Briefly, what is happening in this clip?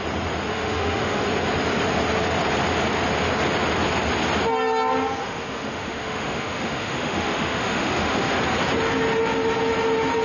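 A rail vehicle's horn, sounding one multi-tone note in three blasts.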